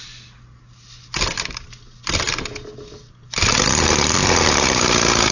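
Holt H75 four-cylinder model engine, fuelled with alcohol through a vaporizer carburetor, gives two short bursts about one and a half and two and a half seconds in, then catches and runs steadily and loudly from a little past halfway.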